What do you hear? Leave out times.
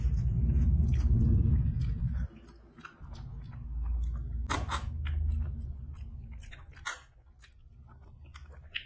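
People chewing mouthfuls of rice, dal and boiled egg eaten by hand, with many short wet clicks and smacks of the mouth.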